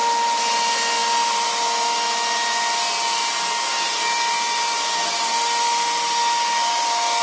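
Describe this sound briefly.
Electric chainsaw on a chainsaw mill ripping lengthwise through a log, its motor whining steadily under load as the chain cuts.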